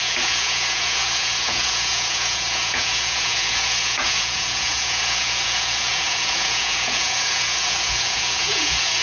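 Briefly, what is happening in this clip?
Chicken pieces frying in spiced tomato masala in a nonstick wok over a gas flame, sizzling steadily while a spatula stirs them, with occasional sharp taps of the spatula against the pan.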